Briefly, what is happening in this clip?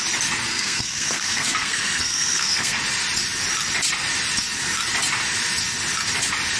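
Automatic five-colour tube screen printing machine running in production: a steady mechanical clatter with quick, regular clicks from its moving stations.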